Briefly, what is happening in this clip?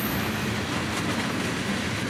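Loaded freight cars rolling past at slow speed, steel wheels clattering over the rail joints in a steady rumble, with several brief high wheel squeals.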